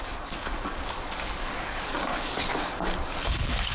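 Cardboard shipping carton being handled and pulled open: rustling and scraping of cardboard with a few short knocks. Low bumps near the end as the inner box is lifted out.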